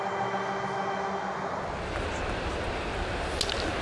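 Steady ballpark background noise with a low hum that changes about halfway through. Near the end comes one sharp crack of a bat hitting a pitched baseball.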